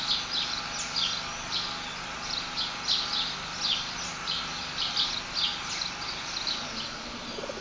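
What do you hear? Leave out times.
Small birds chirping.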